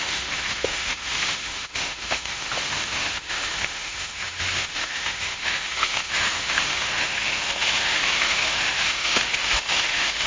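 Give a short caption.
Pieces of fish deep-frying in hot mustard oil in an aluminium karahi: a steady sizzle with many sharp crackles and pops throughout.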